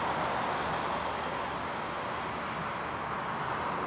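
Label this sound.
jet engine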